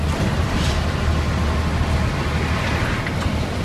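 A bus running along a road, heard from inside the cabin: a steady low engine drone with road noise over it.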